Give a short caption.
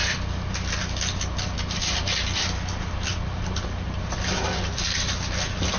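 Scattered small clicks, taps and scrapes of wooden-handled sculpting tools being handled and set down on a work board, over a steady low hum.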